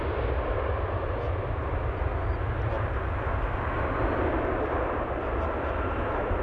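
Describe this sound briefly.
Boeing 777-9's twin GE9X turbofans at takeoff thrust as the jet accelerates down the runway: a steady, loud jet noise with a strong low rumble.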